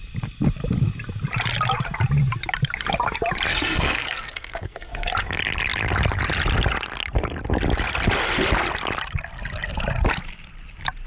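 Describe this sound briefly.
Underwater sound from a speargun-mounted camera.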